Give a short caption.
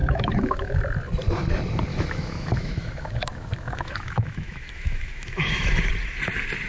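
Underwater scuba breathing.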